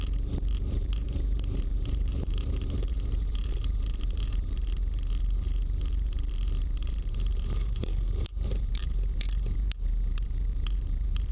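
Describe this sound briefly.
Inflatable hovercraft running at speed over snow, heard from low on its hull: a loud, steady drone from its engine and air fan.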